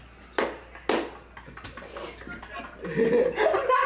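A few short, sharp bursts of sound, then several young men laughing, the laughter building about three seconds in.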